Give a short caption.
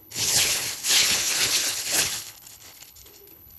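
Paper towel being torn and crinkled as it is spread over a bowl.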